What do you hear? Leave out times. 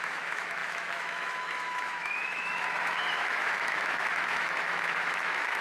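Audience applauding, with scattered cheers and whoops over the clapping.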